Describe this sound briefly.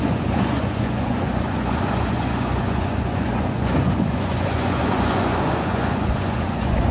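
Sea waves washing on a rocky shore.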